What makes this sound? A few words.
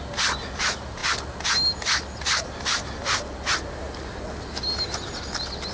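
dog brush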